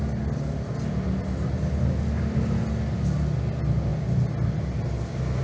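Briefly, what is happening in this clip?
A motor engine running steadily, a low hum with a shifting pitch.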